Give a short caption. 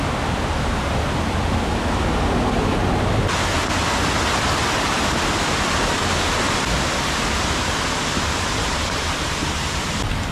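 Steady rushing outdoor noise with a heavy low rumble, which changes character abruptly a few times.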